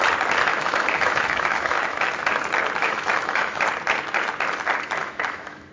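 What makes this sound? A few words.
applause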